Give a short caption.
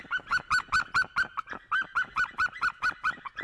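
White-tailed eagle giving its yelping call at the nest.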